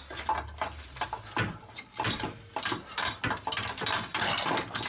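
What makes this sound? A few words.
gearbox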